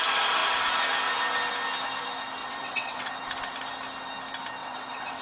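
Film soundtrack playing through the small built-in speakers of a Nokia N95 8GB phone: a thin, hissy sound that slowly fades, with a faint tick or two midway.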